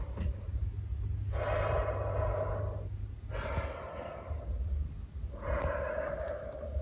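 A person breathing heavily near the microphone: two long breaths of about two seconds each, one around two seconds in and one near the end, over a low handling rumble.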